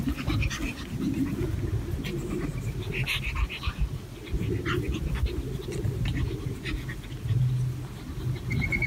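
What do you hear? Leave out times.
Pug puppies panting and breathing hard as they wrestle and play-bite, with light scuffles in the grass.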